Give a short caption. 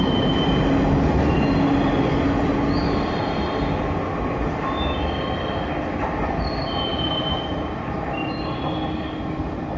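JR 115 series electric train pulling out and accelerating away, its motors humming with a slowly rising pitch over the running noise of the wheels.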